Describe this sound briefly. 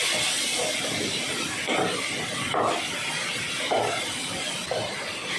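Onion-tomato masala with spice powders sizzling in oil in a pan, frying until the raw smell of the spices goes, with a steady hiss that slowly fades.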